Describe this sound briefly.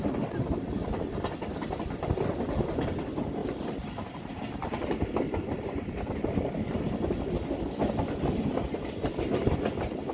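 Awam Express passenger train running at speed, heard from inside a carriage: a steady rumble of wheels on the rails with a dense, rapid clatter and no let-up.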